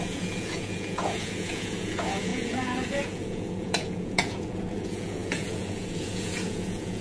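Penne pasta in red sauce sizzling as it is stir-fried in a wok, a metal spatula scraping through it and knocking sharply against the pan several times, over a steady low hum.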